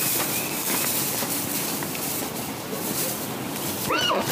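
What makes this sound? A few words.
horse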